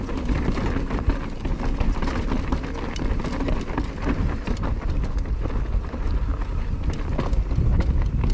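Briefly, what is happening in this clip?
Hardtail mountain bike ridden down a gravel dirt trail. Its knobby tyres rumble and crunch over loose stones, and the bike rattles and knocks with many small clicks, over a steady rush of wind on the microphone.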